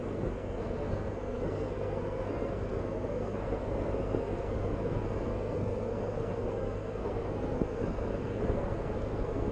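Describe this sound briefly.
Steady wind rush and road noise while a BMW R 1250 GS Adventure is ridden at a steady speed, with its boxer-twin engine running underneath.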